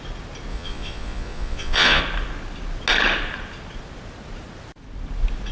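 Two shotgun shots about a second apart, each a sharp report with a short decaying tail.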